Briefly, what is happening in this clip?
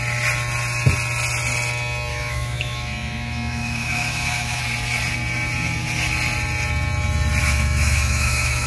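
Corded electric hair clippers running steadily, buzzing as they cut close-cropped hair on the scalp.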